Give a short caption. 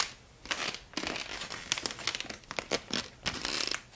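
Wooden floorboards creaking and squeaking under weight: a long, unbroken run of irregular creaks, some sharp and short, some drawn out.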